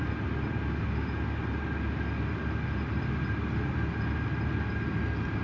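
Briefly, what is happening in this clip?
Diesel-hauled train running steadily: a low engine hum with a faint high whine, holding at one level throughout.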